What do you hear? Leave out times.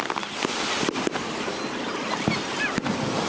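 Aerial fireworks shells bursting: about ten sharp bangs at uneven intervals, over a steady rushing background.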